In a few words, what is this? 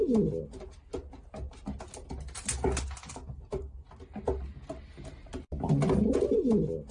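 pigeon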